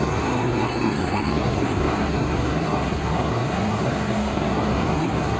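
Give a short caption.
Firefighting aircraft's engine droning steadily overhead, with a constant low hum.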